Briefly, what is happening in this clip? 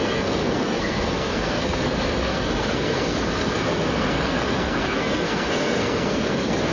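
A train rolling past, its steel wheels clattering steadily over the rails with a continuous rumble, and faint wheel squeals now and then.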